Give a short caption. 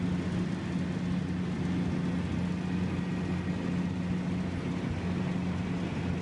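Diesel engine of a Multiquip DCA180SSV generator set running steadily at about 1800 rpm, its generating speed, with a loud, even low hum.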